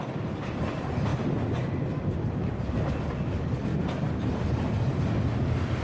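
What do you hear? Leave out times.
A freight train rolling past at a steady level, its wheels clicking over the rail joints, with short faint squeals from the wheels now and then.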